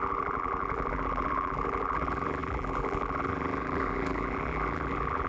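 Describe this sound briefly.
KTM off-road dirt bike engine running steadily, heard close up from a phone camera mounted on the bike's handlebars as it rides slowly along a forest trail.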